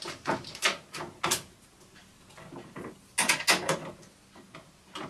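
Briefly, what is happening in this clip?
Steel saw chain links rattling and metal parts clicking as the chain is fitted onto a chainsaw bar and the bar nuts are tightened with a wrench.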